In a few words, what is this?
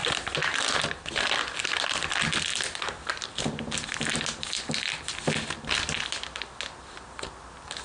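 piping bag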